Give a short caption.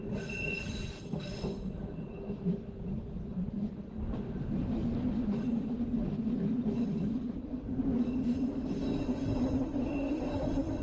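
Bernese Oberland Railway narrow-gauge train running through a station yard: a steady rumble with scattered clicks of wheels over rail joints and points.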